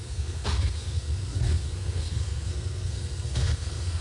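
Steady low rumble of courtroom background noise picked up by the microphones, with a few brief soft noises about a second apart.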